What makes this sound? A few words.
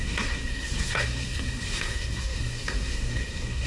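knife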